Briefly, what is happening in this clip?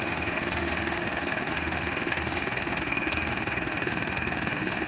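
Mercedes-Benz Atego 822's four-cylinder diesel engine idling steadily.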